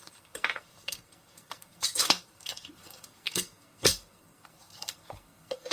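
Purple putty being worked out of a small plastic container by hand and pressed onto a pile of slime on a glass tabletop: irregular sticky clicks, smacks and taps, the loudest between about one and a half and three and a half seconds in.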